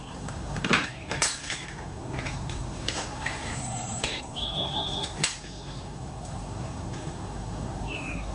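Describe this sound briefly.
Irregular clicks, taps and knocks of a plastic optical computer mouse being taken apart by hand, a small screwdriver working its screws and the case pieces being handled and set down. Birds chirp now and then in the background.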